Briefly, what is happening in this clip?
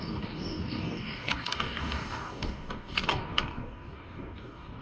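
Wind buffeting the microphone of a camera riding along a street, with road rumble, a continuous low rumble.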